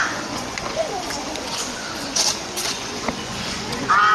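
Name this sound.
tiger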